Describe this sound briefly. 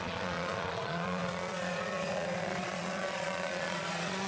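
Several dirt-track stock car engines racing at once, their pitch rising and falling over one another as the cars accelerate and ease off.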